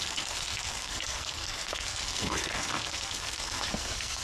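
Breaded catfish pieces frying in hot oil: a steady sizzle with scattered crackling pops.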